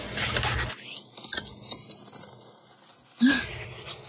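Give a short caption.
Paper and card rustling and crinkling as sheets are lifted and leafed through, with scattered small taps, broken by two stretches of near silence.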